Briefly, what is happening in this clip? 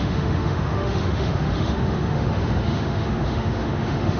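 Electric-locomotive-hauled Indian Railways express train, the Paschim Superfast Express, running steadily along the track as it approaches and passes below.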